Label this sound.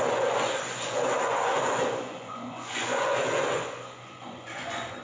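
scrubbing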